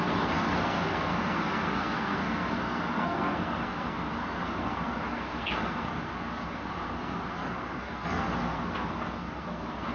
Bedford-Stuyvesant, Brooklyn, NY, USA - Monday night Brooklyn street sounds
The corner of Putnam Avenue and Classon Avenue at the border of the Bedford-Stuyvesant and Clinton Hill neighborhoods. 10pm on a Monday night in August. Street sounds, cars, stereos, bicycles, conversation, etc. Recorded on a MacBookPro